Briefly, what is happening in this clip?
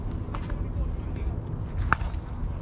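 Wind rumbling on the microphone, with faint distant voices and a handful of sharp knocks spread through, about five in all.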